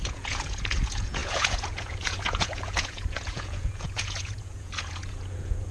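Rubber boot stamping a paper bag of mortar mix down into a muddy, water-filled hole, making irregular repeated squelches and sloshes of mud and water.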